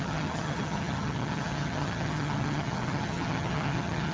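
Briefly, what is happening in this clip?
Central Oregon and Pacific freight train moving at speed, its diesel locomotives running under power with a steady low drone, heard from a car pacing alongside with road and wind noise mixed in.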